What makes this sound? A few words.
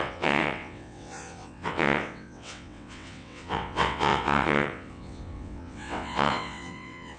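glue spreading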